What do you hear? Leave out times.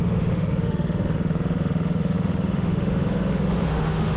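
Motorcycle engine running steadily while under way.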